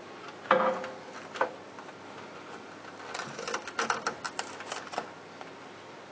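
Fiber-optic patch cable being handled and worked into cable clips on a metal media panel. A sharp knock comes about half a second in and a second one shortly after, then a quick run of small clicks and rustles, and one last tick near the end.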